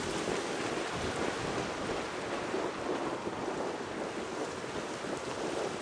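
Wind buffeting the microphone: a steady rush with an uneven low rumble.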